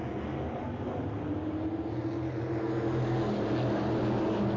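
A pack of SK Light modified race cars running together at speed: a loud, dense drone of many engines, its pitch rising a little past the halfway point.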